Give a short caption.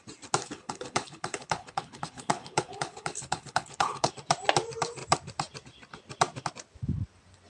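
Hand sprayer pumped over and over, spraying diesel onto a wooden shelf: a fast, irregular run of sharp clicks and squirts.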